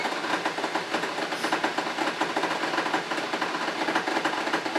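Water-bath canner at a rolling boil with jars of salsa inside, giving a steady hiss of steam and boiling water with a fast rattling chatter through it.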